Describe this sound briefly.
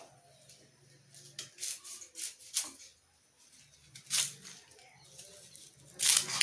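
Vegetables being cut and onion skin peeled on a boti, a curved floor-mounted kitchen blade: scattered crisp snaps, slices and tearing scrapes.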